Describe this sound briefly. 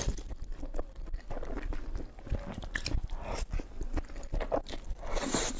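Close-miked eating of thick noodles in dark sauce: wet chewing throughout, broken several times by long slurps as strands are sucked in.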